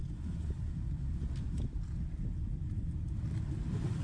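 Strong wind buffeting the microphone: a loud, steady low rumble, with a few faint taps about one and a half seconds in.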